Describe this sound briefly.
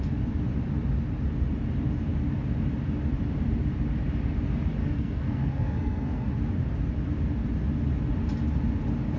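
Running noise of a Hitachi intercity train at high speed, heard inside the carriage: a steady, loud low rumble of the wheels on the rails, with a few faint ticks.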